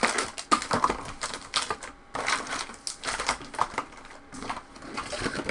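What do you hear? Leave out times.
Plastic wrapping and foil trading-card pack wrappers crinkling and rustling in irregular bursts as a new box of cards is opened and its packs are handled.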